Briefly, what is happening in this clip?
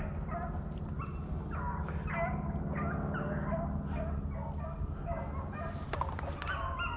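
A pack of rabbit hounds baying in overlapping calls, giving tongue as they run a rabbit's track through thick cover.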